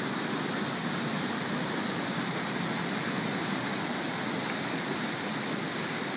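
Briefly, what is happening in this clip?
Ocean surf breaking and washing up a sand and cobble beach: a steady rushing.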